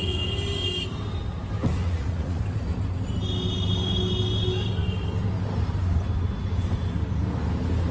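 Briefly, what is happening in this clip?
Street traffic heard from a moving vehicle: a steady low engine and road rumble.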